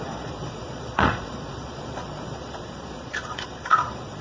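Eggs being cracked open by hand: one sharp shell crack about a second in, then a few light shell clicks and another sharp crack near the end.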